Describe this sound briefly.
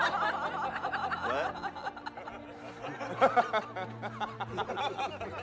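A man laughing.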